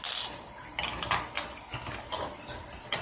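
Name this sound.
RC car parts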